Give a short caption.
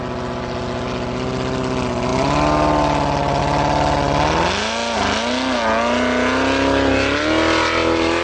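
Formula Offroad buggy's engine revving up and falling back over and over under heavy load as it claws up a steep, loose dirt hill.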